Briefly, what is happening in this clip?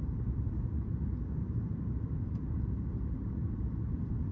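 Steady low rumble of engine and airflow noise inside an airliner cabin during the descent to land, even in level throughout with no distinct events.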